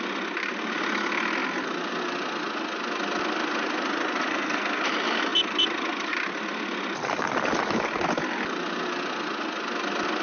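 Steady engine running sound of a miniature toy tractor, with two sharp clicks about six seconds in and a rougher rattle shortly after.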